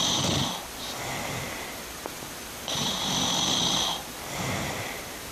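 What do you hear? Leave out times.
A sleeping man snoring.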